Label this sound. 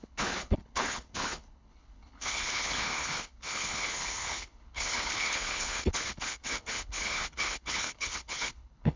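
paint spray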